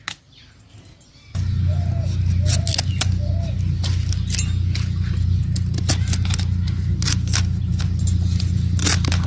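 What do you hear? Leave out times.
Cauliflower florets being cut from the head with a knife and dropped into an empty metal pan.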